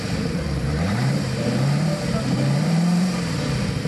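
Freshly rebuilt Volvo Penta 5.7 GXi gasoline V8 marine engine running, its revs rising and falling about three times. This is its first run-in after new pistons, bearings and valves, kept running to break it in and settle the idle.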